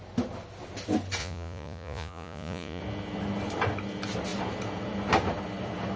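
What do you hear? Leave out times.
LG front-loading washing machine tumbling a soapy wash load: wet laundry sloshing in the drum.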